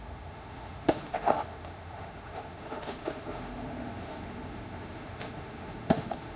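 A thrown plastic water bottle knocking sharply as it strikes and drops: two knocks about a second in, lighter clatter a couple of seconds later, and one sharp knock near the end, over steady outdoor background noise.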